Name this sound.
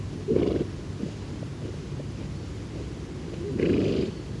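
pony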